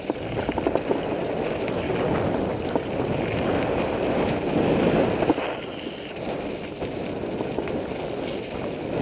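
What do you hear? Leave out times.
Mountain bike riding down a loose, rocky dirt trail: tyres crunching over gravel and the bike rattling.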